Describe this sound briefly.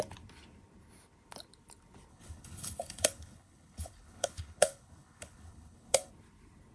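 A Pekingese chewing a crunchy dog treat: irregular crunches and clicks.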